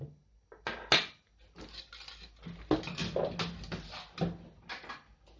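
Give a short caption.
Plastic parts handled on a wooden tabletop.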